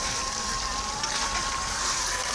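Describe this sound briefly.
Rohu fish pieces sizzling faintly in masala in a pan.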